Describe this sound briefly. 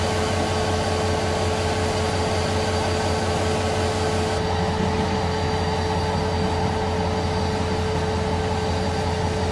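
Steam locomotive standing in steam.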